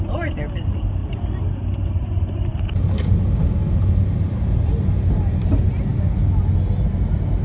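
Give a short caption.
Steady low rumble of a large passenger van's engine and road noise, heard inside the cabin while driving.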